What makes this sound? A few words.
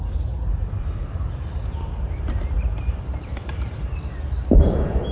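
bird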